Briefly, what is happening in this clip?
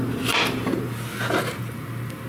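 Roma tomatoes being cut and handled on a plastic cutting board and in a blender jar.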